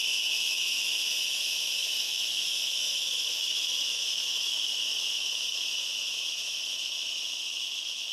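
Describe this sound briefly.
Push-and-rev flywheel motor of a Max Mini tow truck toy spinning down freely after being revved: a high, siren-like whine that slowly falls in pitch and fades away.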